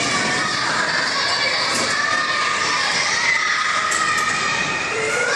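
Many children's voices shouting and playing at once, a steady din of overlapping chatter and calls echoing in a large indoor hall.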